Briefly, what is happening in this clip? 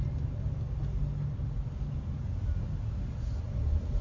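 Car driving on the road: a steady low rumble of road and engine noise.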